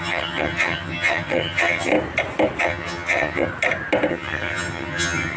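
Wrench working on the subframe bolts, clicking in a quick run of sharp metallic strokes, about three to four a second, that stops a little past three and a half seconds in.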